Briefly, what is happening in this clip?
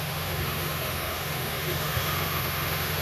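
Rossi Rapid 150 scooter engine idling steadily on a newly fitted Sudco 26 mm Keihin carburettor while its idle is being set.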